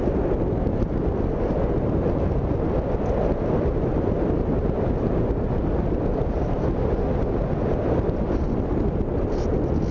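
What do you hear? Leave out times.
Small model-aircraft engine on a rubber-banded pylon above the sailplane's wing, running steadily at high power right beside the onboard camera, mixed with wind rush over the microphone in flight.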